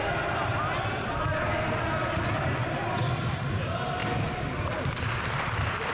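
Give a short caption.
Basketballs bouncing on a hardwood court in a large echoing gym, under steady indistinct chatter, with a few short high squeaks.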